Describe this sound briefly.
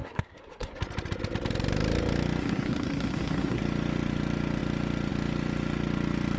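Kohler Magnum 8 single-cylinder engine on a Troy-Bilt rototiller starting cold on choke: a few cranking strokes.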